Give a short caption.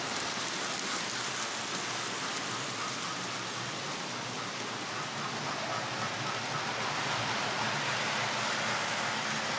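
Model trains running on the layout.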